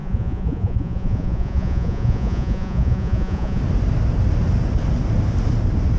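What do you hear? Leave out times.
Wind buffeting the microphone with a heavy low rumble, over ocean surf breaking on the beach.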